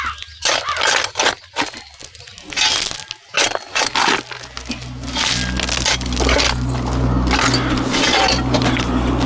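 A spade digging into dry, stony soil: a run of irregular scraping, crunching strikes of the blade into earth and stones. A low steady hum comes in about halfway through.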